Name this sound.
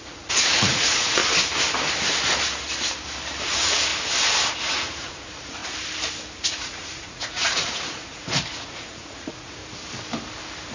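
cutting cape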